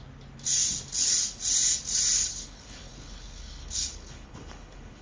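Handling noise: four short hissing rubs about half a second apart, then one more a couple of seconds later, as a hand moves over a desk and picks up small plastic parts.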